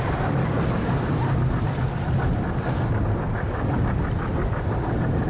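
An 85 hp outboard motor runs steadily as the small boat moves through choppy water, with water rushing past the hull and wind buffeting the microphone.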